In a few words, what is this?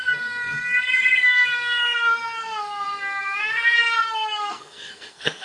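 cat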